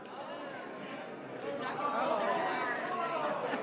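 Overlapping chatter of several people in a large, echoing indoor hall, with the voices growing louder and more raised about halfway through.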